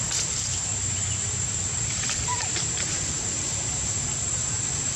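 Outdoor ambience: a steady high whine and low hum, with a few small clicks and rustles and one short faint squeak about two seconds in.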